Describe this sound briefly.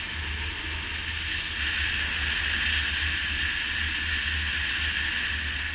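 Wind buffeting the camera microphone on a moving motorcycle, a steady low rumble under a broad rushing hiss.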